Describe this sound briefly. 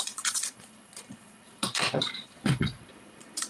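Die-cut cardstock pieces handled and set down on a tabletop: a scatter of light paper clicks and taps.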